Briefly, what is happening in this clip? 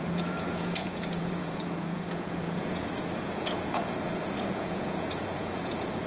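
Light metal clinks of a hand tool and small screws as the power feed's front cover is unscrewed.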